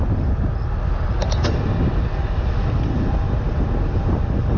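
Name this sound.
road noise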